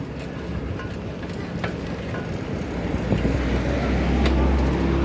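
Riding noise from a moving bicycle: steady rolling noise with small knocks and rattles. A low rumble grows louder from a little past halfway.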